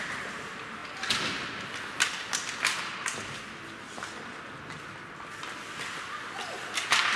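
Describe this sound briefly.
Ice hockey play: skate blades hissing and scraping on the ice.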